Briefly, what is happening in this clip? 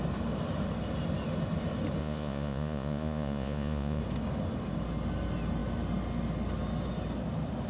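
JCB 3DX backhoe loader's diesel engine running steadily under load, a continuous low rumble.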